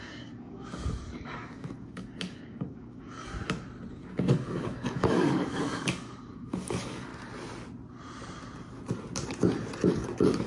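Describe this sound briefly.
A folding knife slitting packing tape on a cardboard box.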